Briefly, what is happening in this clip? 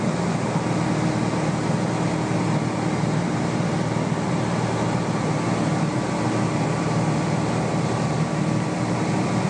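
Light single-engine plane's piston engine and propeller droning steadily in cruise flight, heard from inside the cabin.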